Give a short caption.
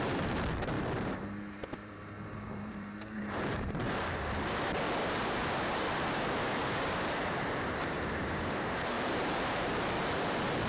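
Loud, steady rush of wind and the electric motor and propeller picked up by a small camera riding on a radio-controlled model plane in flight.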